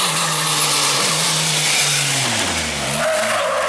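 Citroën C3 WRC rally car's turbocharged 1.6-litre four-cylinder engine holding a steady high note, then dropping in pitch under braking and rising and falling quickly as the car slides through a tarmac hairpin. Tyres squeal through the slide near the end.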